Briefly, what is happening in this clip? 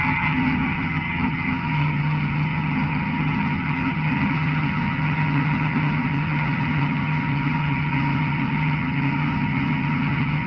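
Tricopter's three electric motors and propellers whirring steadily in flight, heard from the camera on board, with the tones wavering slightly in pitch as the throttle changes.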